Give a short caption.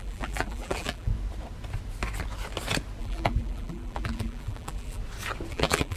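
Paper cards being handled on a table.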